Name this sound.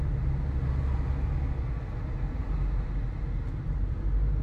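car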